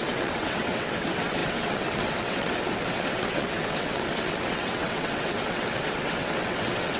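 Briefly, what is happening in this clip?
Steady rain falling, an even hiss of drops that holds at the same level throughout.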